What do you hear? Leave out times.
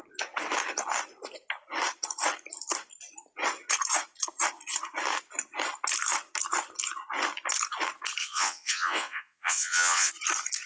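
Close-miked biting and chewing of ice coated in matcha powder: dense, irregular crunches as big chunks are bitten off and crushed between the teeth.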